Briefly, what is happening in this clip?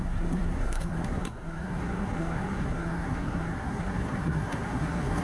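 A car driving slowly, its engine and tyre noise heard from inside the cabin as a steady low rumble.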